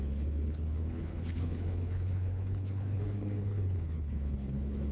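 Car engine running under way, heard from inside the cabin: a loud, steady low drone whose pitch shifts slightly a couple of times.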